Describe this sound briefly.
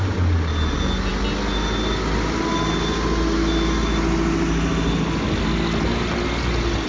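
Diesel engine of a JCB 3CX backhoe loader running under load as it works, its pitch rising and falling, with a dump truck's engine running alongside.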